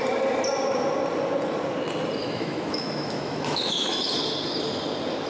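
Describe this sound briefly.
Badminton rally: court shoes squeaking in short high chirps on the hall floor, with a few sharp racket hits on the shuttlecock.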